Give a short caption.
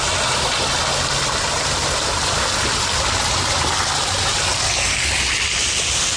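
Ornamental fountain running: a steady rush of water jetting up and splashing from its bowl down into the pool below.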